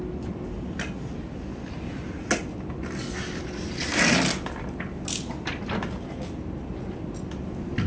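Scattered light clicks and scrapes of a hand tool working the top edge of wet-applied vinyl window film on glass, with one louder scraping rustle about four and a half seconds in, over a steady low hum.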